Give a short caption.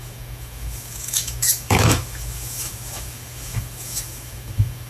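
Paper scraps being handled and pressed down: a scattered series of short, crisp paper crackles and taps.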